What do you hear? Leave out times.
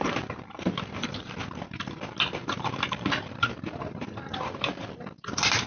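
Crisp fried pani puri (fuchka) shells being cracked open by fingers and crunched while chewing, in short irregular clusters of crackles with quieter stretches between.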